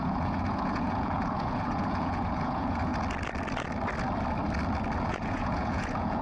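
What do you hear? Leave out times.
Steady wind rush over the microphone of a camera carried by a running runner.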